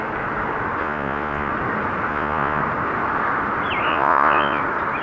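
Steady rushing noise of a bicycle ride on a paved trail: wind over the microphone and tyres rolling, with a louder gust about four seconds in. A small bird calls a few quick chirps near the end.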